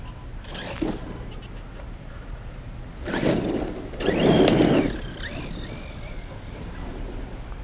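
Electric motor of a Redcat Landslide RC monster truck, over-volted on a 4S battery, whining as its tyres spin and scrabble on dirt in two short bursts of acceleration, about three and four and a half seconds in.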